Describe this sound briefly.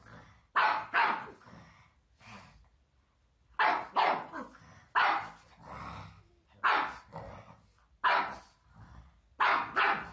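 Pug barking at a balloon.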